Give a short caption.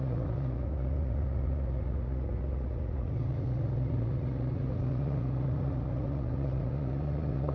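Honda XL750 Transalp's 755 cc parallel-twin engine running at a steady cruise over a gravel road.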